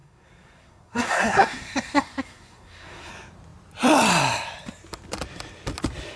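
A man's breathy vocal sounds: a short breathy utterance just over half a second in, then a loud sigh-like exhale falling in pitch about three and a half seconds in. A few sharp clicks and knocks follow as the camera is handled.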